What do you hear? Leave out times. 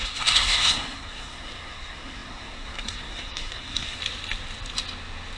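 Timberjack 1470D forest harvester processing a spruce stem.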